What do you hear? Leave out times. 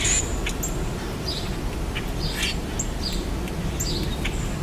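Small birds chirping.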